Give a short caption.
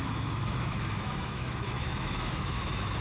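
Diesel dump truck rolling slowly past at low revs, its engine a steady deep drone.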